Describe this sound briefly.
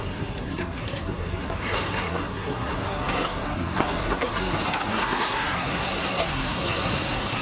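A motorcycle engine revs up.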